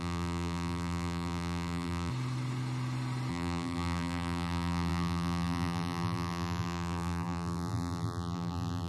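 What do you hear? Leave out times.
Sumitomo hydraulic excavator's diesel engine running under digging load with a steady low drone.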